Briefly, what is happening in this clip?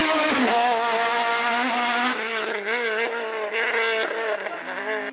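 Rally cars' engines running hard at high revs.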